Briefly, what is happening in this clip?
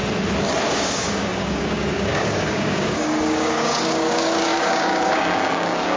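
Several Le Mans prototype race car engines running together on the grid, a dense low rumble.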